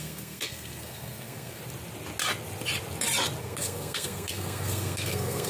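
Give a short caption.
Metal spatula scraping and knocking against a metal pan while garlic, onion and ginger sauté in hot oil, with a sizzle underneath.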